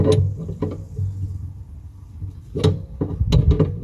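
Metal spanners clicking and knocking against a brass compression fitting and gas regulator while the copper gas line is being tightened. There are a few clicks at the start, one sharp knock about three seconds in, and a quick cluster of knocks near the end.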